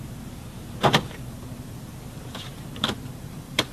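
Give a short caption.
Lighter knocks and clicks inside a parked car.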